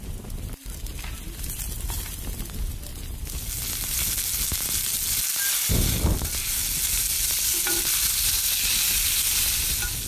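Marinated chicken pieces sizzling on a wire grate over hot charcoal: a dense hiss that builds from about three and a half seconds in, is loudest near the end and then fades. Before it, only a low rumble with a few faint ticks.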